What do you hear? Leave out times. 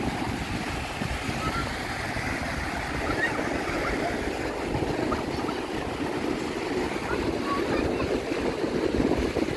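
Sea surf breaking and washing up a sandy beach in a steady wash, with wind buffeting the microphone in a low rumble.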